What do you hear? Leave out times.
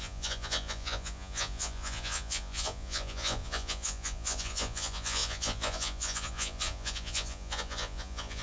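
Typing on a computer keyboard: runs of quick key clicks broken by short pauses, over a steady low hum.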